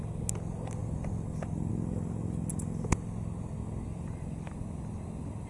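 A steady low rumble, swelling a little midway, with a few light clicks and one sharp knock about three seconds in.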